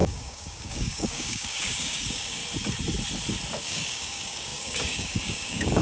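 Tuna steaks sizzling on a small portable grill, a steady hiss, with bumps and knocks of handling near the start and again near the end as the steaks are turned with tongs.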